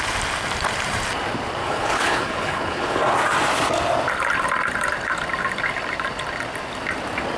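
Pans faintly sizzling over the fire, a sharp metal clank, then liquid poured from a metal camp pot into a steel mug for about a second and a half, followed by a few light clinks.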